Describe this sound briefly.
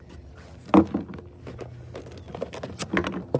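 A dog's paws and claws stepping and scraping on a hollow plastic platform close to the microphone: a string of irregular knocks and scuffs.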